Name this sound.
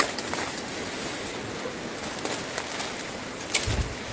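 rustling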